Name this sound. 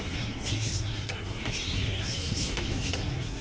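bird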